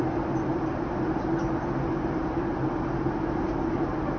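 Steady cabin noise of a Boeing 737 airliner in flight: a constant drone of engines and rushing air with an unchanging hum.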